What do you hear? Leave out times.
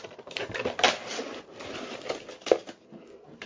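Irregular clicks, taps and knocks of a cardboard box being handled and opened, its top flaps worked open.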